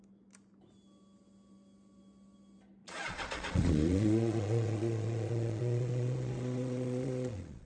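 Honda CBR600F4i inline-four engine being started through a home-made ignition bypass toggle switch instead of the key. The starter cranks briefly about three seconds in, the engine catches at once and runs steadily at idle, then winds down and stops near the end.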